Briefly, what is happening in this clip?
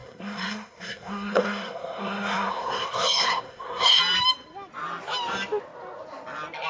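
Domestic geese honking repeatedly, several calls overlapping.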